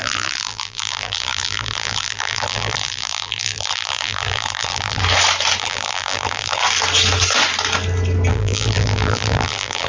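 A trading-card pack wrapper crinkling and crackling in the hands as it is torn open and the cards come out, with dense irregular crackles throughout, over a steady low hum.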